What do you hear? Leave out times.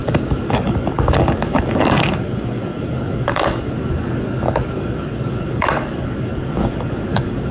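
Irregular light clicks and knocks of hard Dwarven Forge miniature terrain pieces and props being touched and handled.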